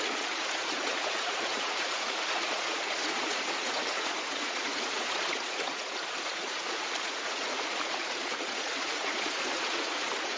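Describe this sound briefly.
Running river water, a steady even rush with no breaks.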